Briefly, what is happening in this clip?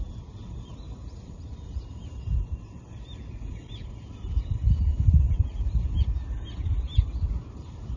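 Outdoor ambience: faint short bird chirps scattered through, over a steady high insect drone.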